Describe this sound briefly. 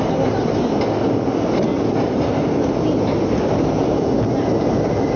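New York City subway train moving slowly along a station platform, heard from inside the front car: a steady rumble of wheels and running gear.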